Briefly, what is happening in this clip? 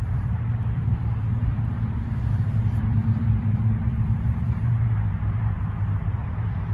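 Wind buffeting the microphone outdoors, heard as a steady low rumble.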